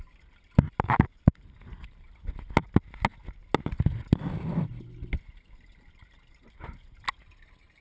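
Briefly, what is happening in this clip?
Waterproof camera handled in and under aquarium water.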